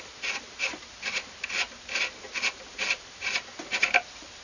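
Muzzle device being spun off an AR-15 barrel's threads by hand, giving a soft rasping of metal threads and fingers on metal in a steady rhythm of about two to three strokes a second.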